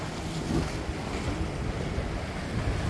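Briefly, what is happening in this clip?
Sea waves washing and breaking against shoreline rocks, with wind buffeting the microphone.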